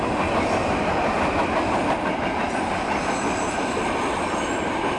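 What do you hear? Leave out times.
Freight train cars rolling steadily over the rails, a continuous loud rumble and rattle with faint high wheel squeals now and then.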